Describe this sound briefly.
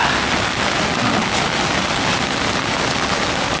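Steady rain falling, an even hiss with scattered sharper drop taps.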